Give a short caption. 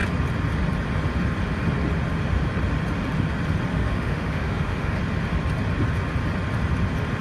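Steady cabin noise inside an Airbus A380 during pushback: a low rumble and hiss with a faint steady tone.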